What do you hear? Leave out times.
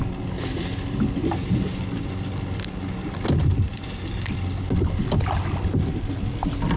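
Scattered small knocks, taps and clicks from handling a freshly caught bluegill and a spinning rod in a kayak, knocking against the hull, over a low steady hum.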